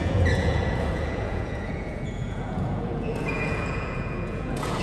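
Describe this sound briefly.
Badminton play on an indoor court: sharp racket strikes on the shuttlecock, with short high sneaker squeaks on the floor.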